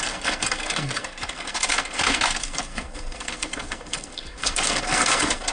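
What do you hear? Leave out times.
Clear plastic packaging crinkling and crackling as it is cut with a hobby knife and pulled off a toy figure, with sharp clicks and snaps.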